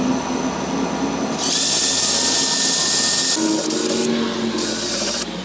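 Cordless drill boring through the rim of a perforated metal basket: a loud, harsh grinding for about two seconds, then a second, shorter burst of drilling about a second later.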